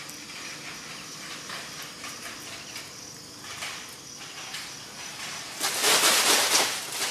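A loud rustling burst close to the microphone, lasting about a second near the end, over a steady outdoor background hiss.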